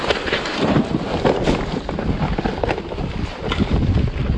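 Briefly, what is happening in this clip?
Mountain bike rolling downhill over grassy, stony dirt, with the tyres rumbling and the bike knocking and rattling over bumps, under heavy wind noise on the microphone.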